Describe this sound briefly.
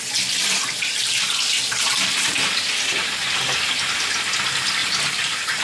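Kitchen tap running into a stainless-steel sink while dishes are washed by hand, a steady splashing hiss with a few light clinks.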